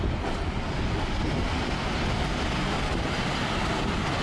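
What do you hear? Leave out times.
ChS7 two-section Czechoslovak DC electric locomotive passing close by.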